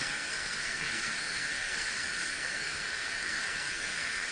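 Whitewater rapids rushing, a steady, even wash of moving water.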